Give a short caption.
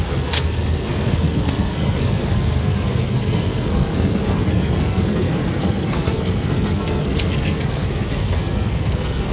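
Steady rumble inside an Airbus airliner's cockpit during the landing rollout: wheels and landing gear running on the runway, with engine noise.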